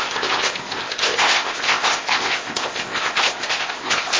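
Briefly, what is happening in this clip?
Brown kraft paper crinkling and rustling irregularly as 8-week-old mastiff puppies play on it and tug at it.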